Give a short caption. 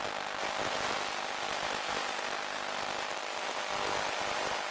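Electric RC plane's motor and propeller running steadily in flight, heard through the onboard camera's microphone together with heavy wind rush.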